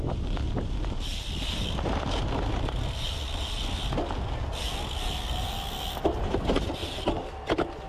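Cyclocross bike racing over rough ground, heard from a camera on its seat post: heavy wind rumble on the microphone, with a high hiss that comes and goes twice, and sharp rattles and knocks from the bike bouncing over bumps in the last few seconds.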